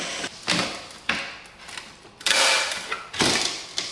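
Old rear diffuser being worked loose and pulled off the car's underside: several sudden knocks and rattles, with a longer scrape about halfway through.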